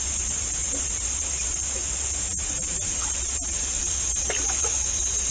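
Steady, high-pitched chorus of insects, with a low steady rumble underneath and a couple of faint clicks about two and a half and three and a half seconds in.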